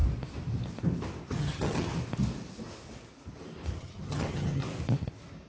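Boxing gloves thudding on gloves and headgear during sparring, in two quick flurries of irregular blows with a lull between them, along with shuffling footwork on the mat.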